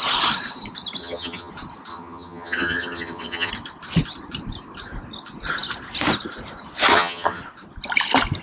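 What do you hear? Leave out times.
Small birds chirping over scattered rustles and knocks from the rod and reel being handled while a hooked barbel is played.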